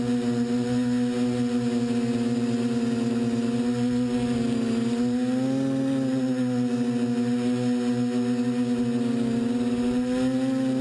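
F450 quadcopter's four motors and propellers running at hover, heard from the camera on the airframe as a steady droning hum. About five and a half seconds in, the pitch rises slightly and then settles back as the motors adjust speed.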